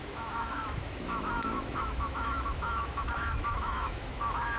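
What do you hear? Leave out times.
A flock of wild geese calling in the distance: many short honking calls overlapping in a continuous chorus.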